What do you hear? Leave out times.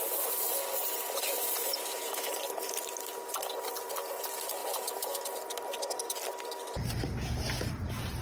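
Garden hose spray pattering on white landscape rock spread over a metal mesh screen, a dense, steady pattering of water and grit.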